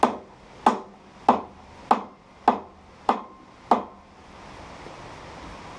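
Hand hammer striking the wooden shipping crate: seven sharp, evenly spaced blows a little over half a second apart, stopping about four seconds in, followed by a steady hiss.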